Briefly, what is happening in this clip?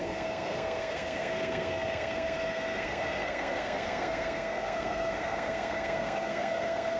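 GEC G315BZ traction motors of a Class 317 electric multiple unit whining at a steady pitch while the train runs at speed, over the noise of the wheels on the track.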